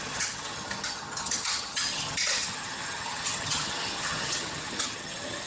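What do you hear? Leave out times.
Handling noise of a plastic syringe barrel and thin copper winding wire.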